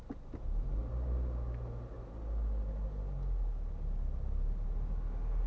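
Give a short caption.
Low rumble of a car's engine and tyres, heard from inside the cabin as the car moves off and drives in slow traffic.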